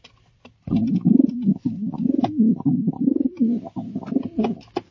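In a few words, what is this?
pigeon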